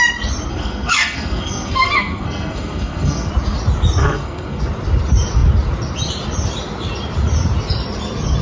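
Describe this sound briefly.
Young Alexandrine parakeets chirping and calling.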